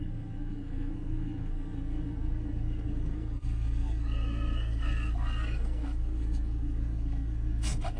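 Steady low rumble of an idling vehicle engine, a little louder from about three and a half seconds in. A brief pitched, voice-like sound comes about four and a half seconds in, and a single sharp click about seven and a half seconds in.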